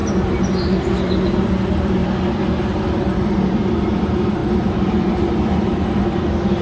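Steady low mechanical hum with a couple of held low tones, unchanging throughout.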